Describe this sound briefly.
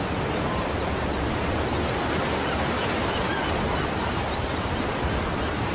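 Small sea waves breaking and washing up on a sandy beach, a steady surf hiss.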